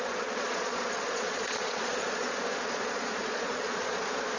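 Honeybee colony buzzing steadily over the opened hive frames, a dense even hum. A single short click about one and a half seconds in.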